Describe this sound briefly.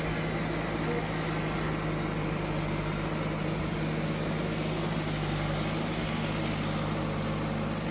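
Diesel engine of a heavy farm or construction machine running steadily.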